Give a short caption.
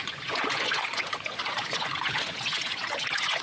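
Hands scrubbing and swishing a plastic toy gun under soapy water in a shallow paddling pool: irregular splashing and sloshing with many short wet splats.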